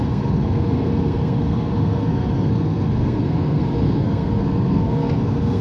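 Loud, steady engine and rushing-air noise inside an airliner cabin as the plane comes in low to land, with a thin, level whine running under it.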